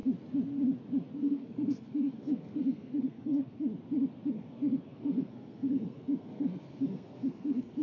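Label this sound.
owl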